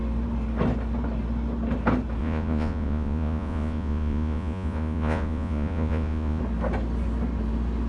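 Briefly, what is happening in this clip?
Hidromek tracked excavator's diesel engine running steadily under working load as its bucket spreads and levels soil, with frequent short clanks and knocks from the bucket and linkage.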